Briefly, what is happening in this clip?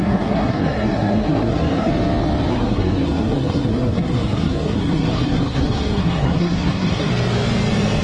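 Ducati Monster 659's air-cooled L-twin engine at racing speed from on board, revving up through the gears again and again.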